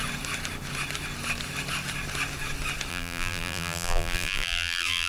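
Fishing reel whirring as a hooked fish is reeled in: a rapid, raspy rattle that starts about four seconds in and grows loud, over a low steady hum.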